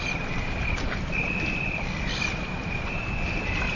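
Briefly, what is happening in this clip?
Night insects chirping.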